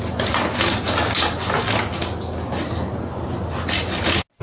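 Scissors cutting open the sewn top of a plastic cat litter sack: faint, irregular snips and rustles of the sack. The sound drops out for a moment near the end.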